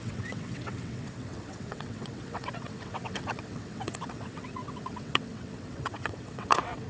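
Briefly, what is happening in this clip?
Chickens pecking crumbled cake from an aluminium foil pan: scattered sharp taps of beaks on the food and foil, with a few short clucks.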